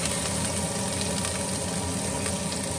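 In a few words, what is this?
frying food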